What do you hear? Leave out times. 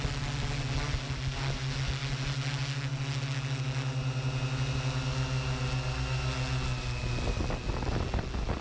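Multirotor drone's motors and propellers humming steadily, with wind rushing over the aircraft.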